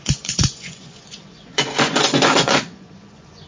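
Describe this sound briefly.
Clicking and rattling of small hard objects being handled on a workbench.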